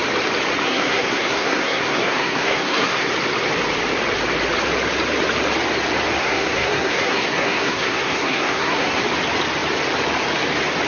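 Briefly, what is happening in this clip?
Hail and heavy rain pelting pavement and parked cars in a steady, dense hiss.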